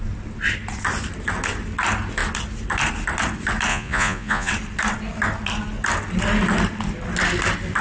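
Table tennis rally: the ball clicking off the rackets and bouncing on the table, about two hits a second. The rally starts about half a second in and stops near the end.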